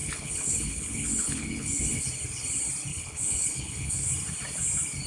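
Crickets and other night insects chirping in a steady chorus: a high pulsed call repeating about twice a second over a continuous high trill.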